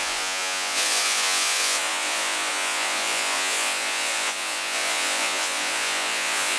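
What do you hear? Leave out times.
Steady rushing of a waterfall.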